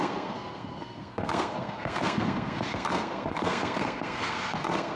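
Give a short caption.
Many fireworks going off at once.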